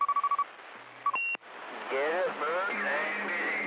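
CB radio traffic: a quick string of about eight short high beeps, then a single beep that jumps up in pitch, followed by a voice coming over the radio.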